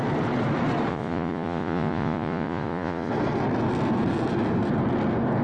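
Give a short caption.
Jet engines of military fighter jets flying overhead in a formation display: a loud, continuous, even noise.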